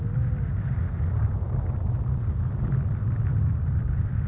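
Wind buffeting an action camera's microphone in paraglider flight: a steady, loud low rumble.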